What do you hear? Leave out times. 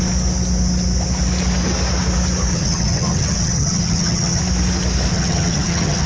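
A steady low motor drone that holds through the whole stretch, with a constant high hiss above it.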